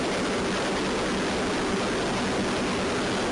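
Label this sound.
phone line noise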